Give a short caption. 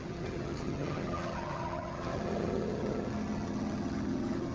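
Race car engine heard from inside the cockpit, running hard on track. It climbs in pitch under acceleration and drops back at each shift or braking zone, several times over.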